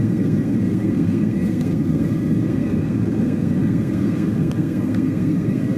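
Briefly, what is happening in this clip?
Cabin noise of a Boeing 737-900ER on the runway: its CFM56-7B jet engines running with a loud, steady rumble and a thin whine above it, heard from a window seat over the wing.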